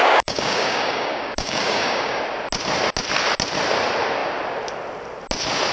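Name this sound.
rifle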